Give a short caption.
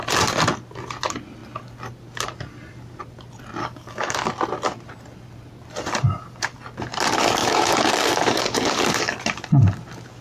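Hand-cooked potato crisps being crunched and chewed in irregular bites.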